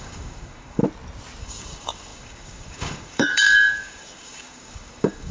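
Full glass mineral-water bottles set down on a table one after another: three knocks, the second, about three seconds in, ringing briefly with a glassy clink.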